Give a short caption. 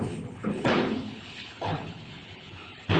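Kitchen clatter.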